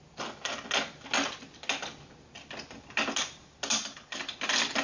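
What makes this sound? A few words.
makeup tools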